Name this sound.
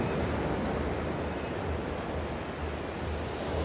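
ocean waves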